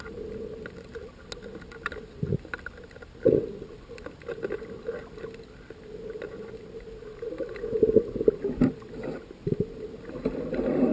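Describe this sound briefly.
Underwater sound picked up by a submerged camera.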